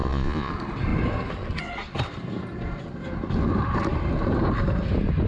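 Wind rumbling on an action camera's microphone: a dense, low, steady rush that grows a little louder in the second half.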